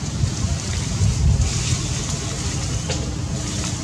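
Low, steady rumble of wind buffeting the microphone, swelling briefly about one and a half seconds in, with a single faint click near the end.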